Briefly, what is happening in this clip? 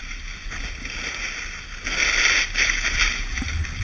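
Edges carving and scraping across groomed snow on a fast downhill run, with wind rushing on the microphone.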